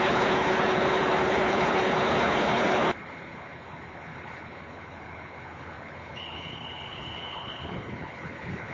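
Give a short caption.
Diesel engines of a JR Hokkaido KiHa 261 limited express railcar idling at a covered platform.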